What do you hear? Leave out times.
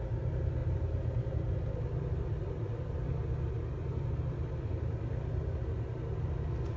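Steady low rumble.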